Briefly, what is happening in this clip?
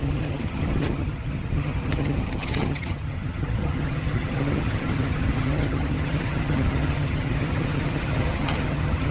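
Wind buffeting the microphone of a handlebar-mounted action camera on a moving bicycle, over steady tyre and road rumble.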